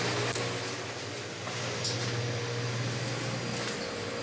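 Steady low mechanical hum under a light hiss, with one sharp click about half a second in.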